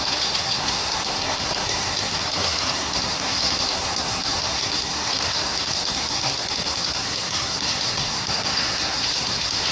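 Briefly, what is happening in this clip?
Insects chirping at night: a steady run of rapid, high-pitched pulses with a few short breaks, over a faint hiss.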